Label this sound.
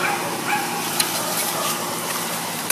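animal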